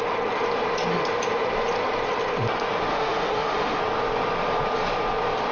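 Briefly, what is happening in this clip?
Fat sizzling and crackling in a frying pan as a block of cheese melts in it, over a steady hum.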